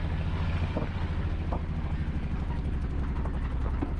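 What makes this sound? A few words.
car engine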